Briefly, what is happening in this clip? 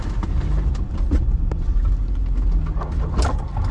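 Off-road vehicle engine running at low speed on a rough trail, its pitch rising and falling a little with the throttle. Frequent short knocks and scrapes sound over it throughout.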